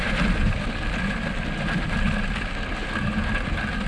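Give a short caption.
Steady low rumbling noise of a bicycle being ridden, with buffeting on the microphone. A thin, steady high tone runs underneath.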